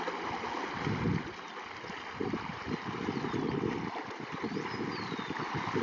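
Irrigation canal water splashing and churning around a man wading and groping through the current, with irregular louder surges of splashing over the steady sound of the flowing water.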